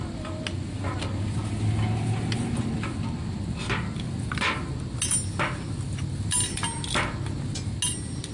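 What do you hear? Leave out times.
Hanging metal kitchen utensils, foil pans and tin cans clinking and clanging as puppies bump and tug at them. The clinks are irregular and sharp.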